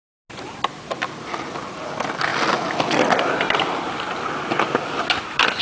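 Skateboard wheels rolling on concrete after a brief silence at the start, with scattered sharp clacks of the board hitting the ground, the two loudest close together near the end.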